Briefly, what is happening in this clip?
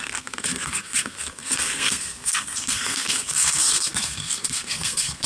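A sheet of A5 copy paper rustling and crinkling as it is folded by hand and its creases are pressed down.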